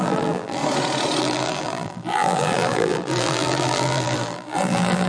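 Tiger roaring loudly in a run of about five harsh, rough calls, one after another with short breaks between.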